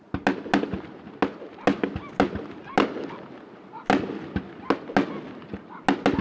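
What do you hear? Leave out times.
Fireworks display.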